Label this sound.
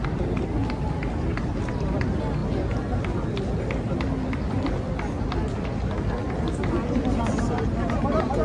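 footsteps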